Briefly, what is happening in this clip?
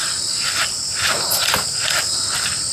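Crickets and other insects chirring steadily in two high, unbroken tones, with scattered faint clicks.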